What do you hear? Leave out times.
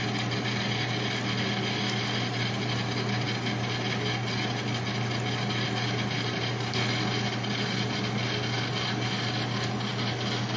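Thin stream of tap water running steadily into a bathroom sink with a steady hiss, while a cat laps at the falling stream with quick, light tongue clicks.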